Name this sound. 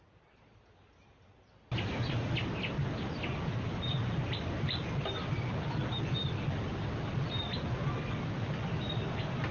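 bird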